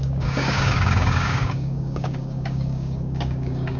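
Cotton fabric and batting rubbing and sliding across a tabletop as it is handled, loudest in the first second or two, over a steady low hum.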